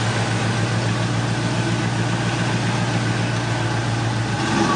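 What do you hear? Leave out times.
A Land Rover Defender 90's 4.0-litre Rover V8 starts up and settles into a steady idle.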